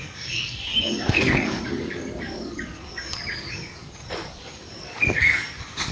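Sparrows chirping faintly in short, scattered chirps, with one thin falling whistle about halfway through. A few soft knocks from the phone being handled.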